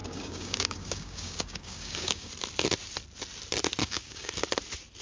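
Plastic bubble-wrap bag crinkling and being torn open by hand, with irregular sharp crackles and snaps.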